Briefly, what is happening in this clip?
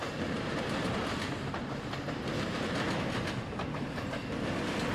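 Norfolk Southern freight train passing close by.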